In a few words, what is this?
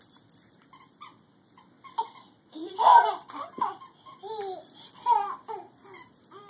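baby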